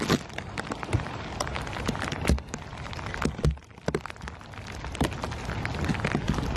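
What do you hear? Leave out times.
Rain falling steadily, a constant hiss with irregular sharp ticks of single drops striking nearby surfaces.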